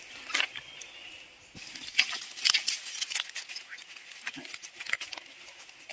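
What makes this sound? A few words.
mushroom picking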